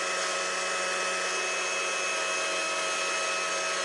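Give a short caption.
Stihl carving chainsaw running steadily with a high whine as its bar cuts into a wooden bear's face.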